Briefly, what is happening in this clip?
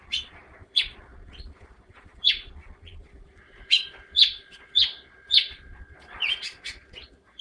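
Caged house finch (the bird kept in Turkey as the 'Mexican çütre') singing.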